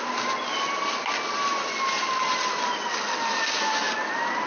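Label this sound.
siren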